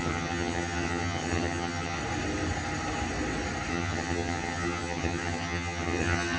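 Electric stand mixer running steadily, its flat beater turning through sweet-bread dough with eggs in a steel bowl. Near the end a higher steady whine joins in.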